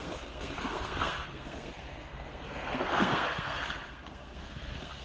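Small waves washing up on the beach, one swelling noticeably about three seconds in, with wind on the microphone.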